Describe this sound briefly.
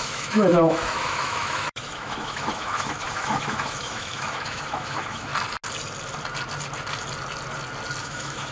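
Tap water running onto cast iron pans in a ceramic sink while a washing-up brush scrubs off the factory shipping oil, with a couple of knocks as the pans are handled.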